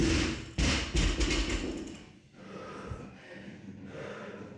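A 135-lb barbell loaded with 45-lb bumper plates dropped onto rubber gym flooring: a heavy thud, a second thud as it bounces about half a second later, then a short clatter of plates and bar as it settles.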